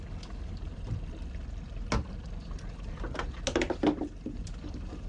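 Water splashing and dribbling at the side of a boat, with a sharp knock a little before the middle and a cluster of splashes and knocks just past it, over the low steady hum of the boat's motor.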